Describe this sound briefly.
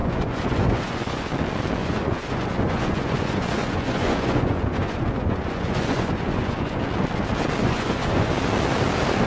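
Jet airliner engines at high thrust during go-arounds, heavily buffeted by strong wind on the microphone.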